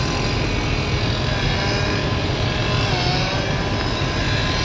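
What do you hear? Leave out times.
Steady low drone of brewery machinery.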